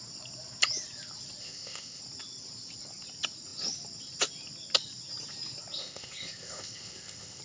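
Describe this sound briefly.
A steady high-pitched insect chorus runs throughout. Over it come a few sharp mouth smacks and clicks from eating by hand.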